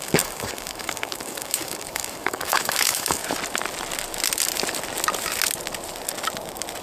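Small kindling fire of birch bark and tinder crackling, with irregular sharp pops that bunch up about two and a half seconds in and again a little later.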